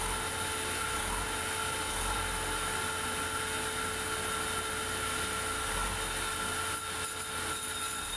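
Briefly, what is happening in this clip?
Large vertical sawmill band saw running steadily with a constant whine as wooden planks are fed through it and sawn.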